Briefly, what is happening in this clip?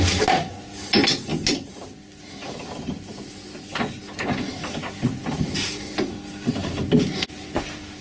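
Clicks and knocks of a copper bar being handled and fitted in a Colchester lathe's chuck.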